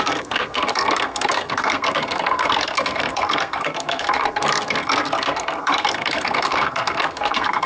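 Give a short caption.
Wooden marble machine running: glass marbles click and clatter as they climb a wooden spiral screw lift, roll along wooden tracks and drop into a wooden bowl, in a dense, unbroken stream of small clicks.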